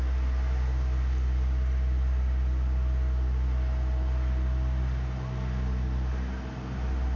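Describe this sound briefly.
Diesel engine of a double-drum asphalt roller running steadily while it compacts fresh asphalt.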